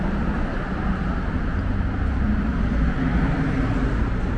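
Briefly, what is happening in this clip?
City street traffic: the steady low rumble of passing cars.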